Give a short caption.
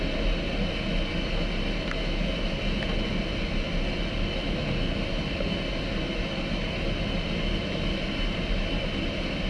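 Steady hiss of steam escaping from a pair of standing Ivatt Class 2MT tank locomotives, with a low rumble beneath.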